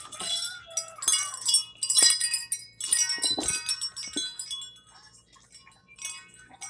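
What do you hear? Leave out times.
Golden metal-tube wind chime jingling as it is handled and lifted, its tubes striking one another in irregular clusters of bright ringing notes.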